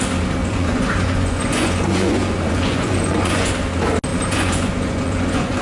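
Handheld invisible-fibre installation tool sliding and scraping along a wall as it lays clear fibre drop cable, in repeated short strokes over a steady low hum.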